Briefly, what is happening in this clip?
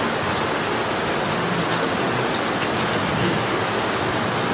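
Steady, even hiss of room background noise.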